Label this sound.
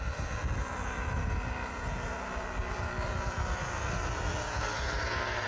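paramotor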